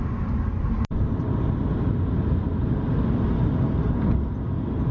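Steady low rumble of road and engine noise heard from inside a car moving at highway speed, broken once by a split-second dropout about a second in.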